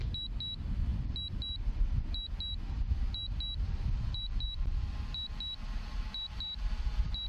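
DJI Mavic Pro remote controller beeping in pairs of short high beeps, one pair each second, while the drone lands automatically. Heavy wind buffeting on the microphone sounds underneath.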